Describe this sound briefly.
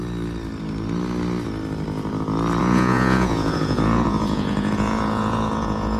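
Small kids' dirt bike engine running as it is ridden.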